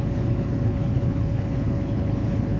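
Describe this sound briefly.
Steady road noise inside a car travelling at highway speed: a low, even rumble of tyres and engine, with a thin steady tone above it.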